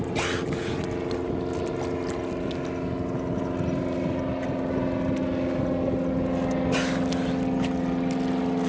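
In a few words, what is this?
motorboat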